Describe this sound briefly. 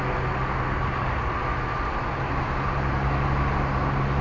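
A steady, distant engine hum, like a passing motor vehicle, slowly growing louder.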